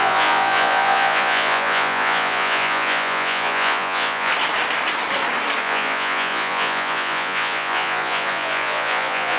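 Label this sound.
applause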